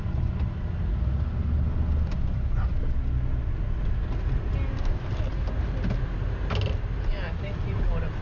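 A 4x4's engine and tyres rumble on a rough dirt trail, heard from inside the cabin. Scattered clicks and knocks come through from the bumpy ground, the sharpest about six and a half seconds in.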